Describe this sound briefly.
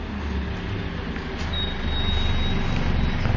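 Karosa B931 city bus driving, heard from inside the passenger cabin: the Renault MIHR diesel engine's low drone under road and body noise.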